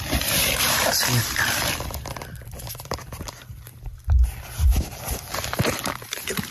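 A screwdriver prodding and scraping at a wooden sill plate that is wet and soft with deterioration, mixed with scuffing and handling noise. There are a couple of dull low thumps about halfway and a few sharp clicks near the end.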